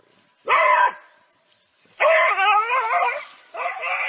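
German Shepherd puppy barking: one short bark about a second in, then a longer bark with a wavering pitch, and more barking near the end.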